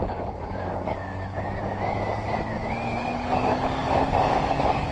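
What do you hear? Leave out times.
Honda CBR600RR's inline-four engine pulling away with its note rising.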